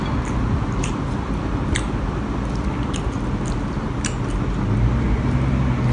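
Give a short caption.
A person eating: quiet chewing, with scattered light clicks of chopsticks against the dishes.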